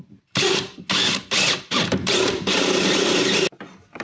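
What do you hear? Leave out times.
Cordless drill boring a hole through a kayak's plastic hull: a few short bursts on the trigger.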